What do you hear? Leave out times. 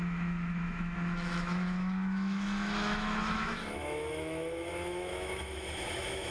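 Spec Miata race car's four-cylinder engine running hard on track.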